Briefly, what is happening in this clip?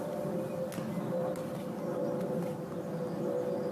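Football being juggled on the foot.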